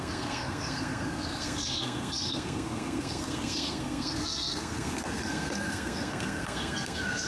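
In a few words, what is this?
model train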